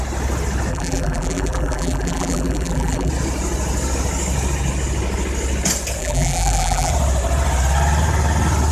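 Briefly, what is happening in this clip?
Street traffic with vehicles passing.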